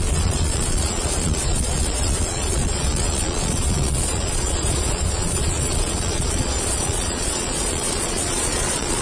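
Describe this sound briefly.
Wind buffeting the body-worn camera's microphone: a steady rush of noise with an uneven low rumble and no other clear sound.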